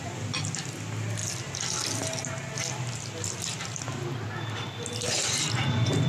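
Fingers mixing soft rice with dal on a plate, making faint wet squelching and small scattered clicks, a little louder about five seconds in, over a faint steady low hum.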